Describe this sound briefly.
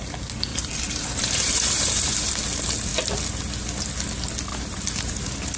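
Batter-coated zucchini strips shallow-frying in hot oil in a pan.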